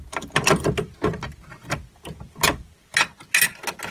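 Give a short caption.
Irregular clicks and light metallic rattles of a key and the reset mechanism of a Silent Knight fire alarm pull station as it is being reset.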